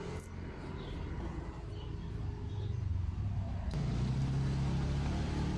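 A motor engine running steadily with a low hum, growing louder about three and a half seconds in.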